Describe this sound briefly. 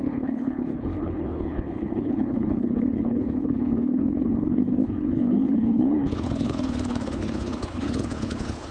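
Enduro dirt bike engine running.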